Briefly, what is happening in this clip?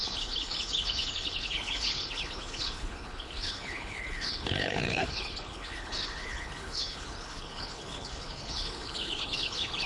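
Birds chirping and singing throughout.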